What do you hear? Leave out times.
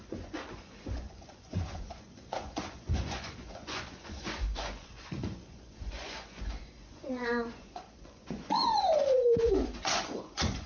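Tennis balls being thrown and landing around a room: scattered knocks and thuds.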